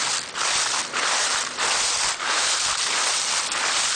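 Footsteps crunching and shuffling through a thick layer of dry fallen leaves, swelling and fading in a steady walking rhythm.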